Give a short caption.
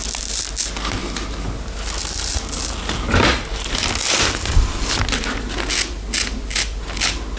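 Paper sheets and tissue being handled.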